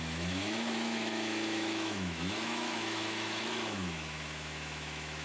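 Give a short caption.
1962 Land Rover Series 2A's 2.25-litre four-cylinder diesel engine running while the truck is manoeuvred forward and back, its revs rising and dipping again and again, with a steadier stretch at low revs late on.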